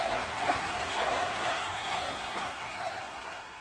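Audience applauding, with scattered voices in the crowd, fading away near the end.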